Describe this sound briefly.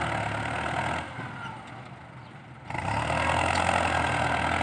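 Ford 6640 tractor's diesel engine running steadily as it pulls a disc harrow across loose sandy fill.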